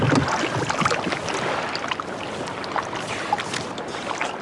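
Wooden rowboat being rowed: scattered knocks and clicks of the oars working, with water sounds over a steady light noise, a little louder in the first half second.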